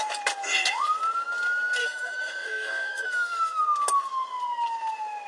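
Police car siren wailing, its pitch sliding slowly up and down. It jumps back up quickly about half a second in and again at the end, with scattered clicks over it.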